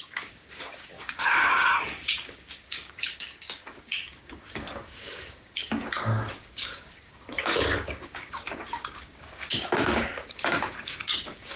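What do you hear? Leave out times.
Noodles being slurped from bowls in several noisy bursts.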